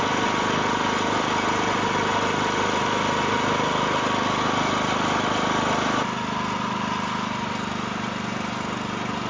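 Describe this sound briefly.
Small air-cooled single-cylinder petrol engine of a Yanmar TG162 dump carrier running steadily.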